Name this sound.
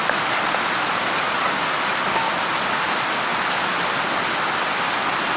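fork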